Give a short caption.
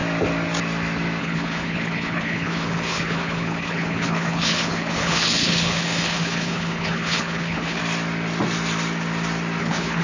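A steady low hum runs under the kitchen work. Over it come a few light knocks of a sushi knife against the cutting board as mackerel is cut.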